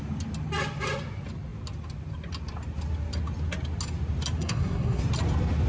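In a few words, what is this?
hand tools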